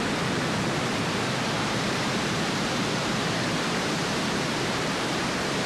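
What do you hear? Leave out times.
Steady rushing wind with no gusts or other sounds.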